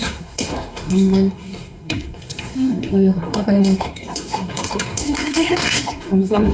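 Metal chopsticks clicking and scraping against a metal baking tray while noodles are picked up, in quick irregular clicks.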